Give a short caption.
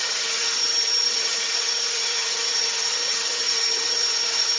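Electric motor running with a steady high whine.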